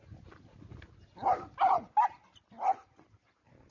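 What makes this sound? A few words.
dog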